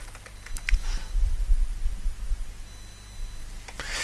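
A quiet room with a few faint computer mouse clicks in the first second and a soft low thump about a second in.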